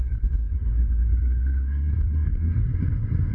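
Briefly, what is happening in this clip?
Kawasaki Z750 inline-four motorcycle engine, heard from the rider's seat, rising and falling in pitch several times as it accelerates and eases off, under steady wind noise on the microphone.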